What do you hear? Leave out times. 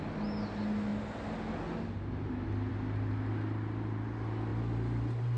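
Ferrari 488 Pista Spider's twin-turbo V8 pulling away at low revs.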